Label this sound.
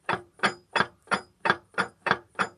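metal tapping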